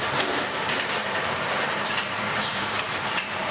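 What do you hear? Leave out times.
Automatic food vacuum packaging machine running: a steady mechanical clatter with frequent sharp clicks and clacks from its moving parts.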